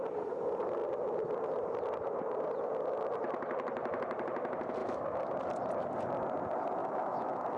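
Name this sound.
jet, gunfire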